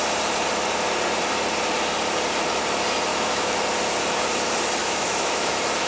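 Steady machine hum with several constant tones, unchanging throughout.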